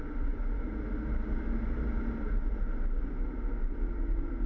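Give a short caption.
Jeep Wrangler engine running at crawling speed off-road, its pitch rising and falling gently as the throttle is worked, over a steady low rumble.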